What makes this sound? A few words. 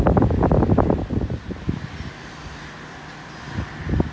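wind noise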